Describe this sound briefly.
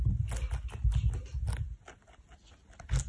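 Rabbit chewing lettuce, two bouts of rapid crunching bites.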